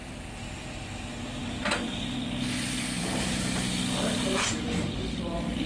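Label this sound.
steam locomotive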